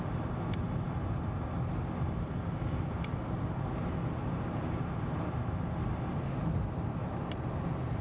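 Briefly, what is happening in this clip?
Steady engine and road noise inside the cabin of a 1979 Lincoln Continental cruising at highway speed, a low, even rumble with a few faint ticks.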